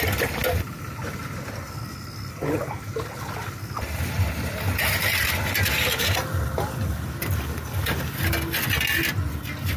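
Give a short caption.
Hands scraping and scooping loose dry soil and small stones, with a couple of sharp clicks early on and short rustling scrapes later.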